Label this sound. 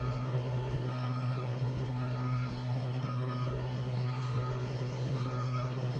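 reversing alarm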